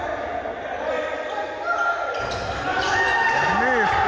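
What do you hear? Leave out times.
Basketball game in a gym: the ball bouncing on the hardwood court amid voices of players and onlookers, echoing in the large hall.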